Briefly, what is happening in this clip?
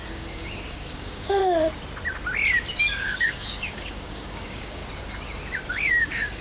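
Birds chirping and singing in short rapid calls: the ambient birdsong of a children's TV soundtrack.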